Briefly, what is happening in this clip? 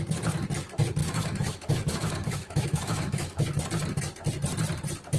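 Electric thick-cigarette filling machine with a revolving tube feeder running steadily: a constant motor hum under a fast, even clatter of repeated strokes as it fills tubes with tobacco.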